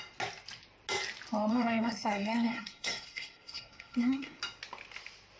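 A metal spoon stirring a thick mayonnaise dressing in a ceramic bowl, clinking sharply against the bowl four times. A woman's voice murmurs briefly about one and a half seconds in.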